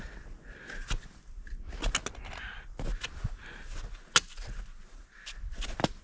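A climber's footsteps on the mountain: irregular sharp clicks and crunches, sometimes several close together, over a low rumble.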